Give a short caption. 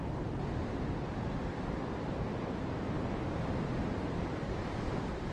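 Ocean surf breaking and washing in over sand and low rocks, a steady rush of foaming water.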